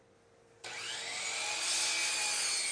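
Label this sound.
miter saw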